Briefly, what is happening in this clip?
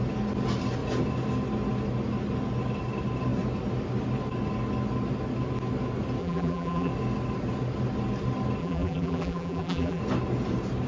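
Steady low machine drone with a faint high whine from running kitchen equipment, with a few light clicks of a knife against a plastic cutting board as fish fillets are cut.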